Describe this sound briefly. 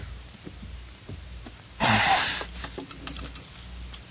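Metal handcuffs being put on a man's wrists.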